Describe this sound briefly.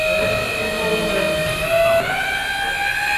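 Electric lift's motor and hydraulic pump whining steadily as it holds and raises a heavy load.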